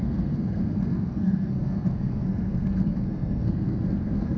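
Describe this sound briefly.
Steady low rumble of a jet airliner's cabin in flight: engine and airflow noise heard from a window seat over the wing, during the descent toward landing.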